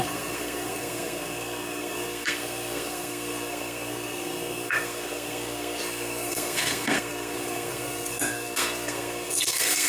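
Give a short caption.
Pot of budae-jjigae being put together.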